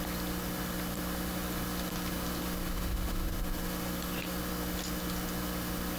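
Steady low electrical hum and hiss of room tone, with a few faint clicks scattered through it.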